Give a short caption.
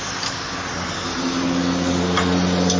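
An engine running steadily nearby.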